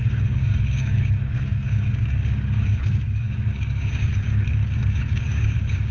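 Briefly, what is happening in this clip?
Suzuki Samurai 4x4 driving at road speed: steady engine and road noise, heavy in the low end.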